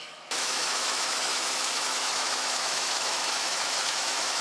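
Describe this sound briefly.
John Deere 4840 tractor and forage harvester chopping corn, engine running steadily and growing louder.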